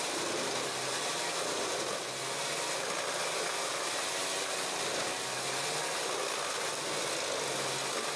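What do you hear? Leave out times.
Truck-mounted wood chipper running hard while its crane feeds it branches and logs, chewing the wood and blowing chips out of its discharge spout: a steady, dense grinding and rushing noise with a few brief dips.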